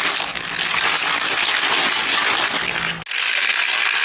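A heap of small plastic-wrapped Shots chocolate packets tumbling onto a table, a dense crinkling rattle of wrappers. About three seconds in it cuts abruptly to a clatter of hundreds of chocolate balls pouring from a bowl onto a tray.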